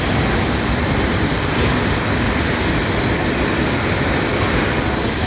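Steady outdoor background noise, an even low rumble with hiss above it, with no single sound standing out.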